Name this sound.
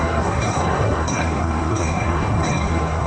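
locomotive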